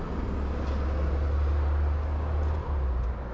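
City street traffic: a low vehicle rumble, loudest from about half a second to two and a half seconds in, over steady road noise.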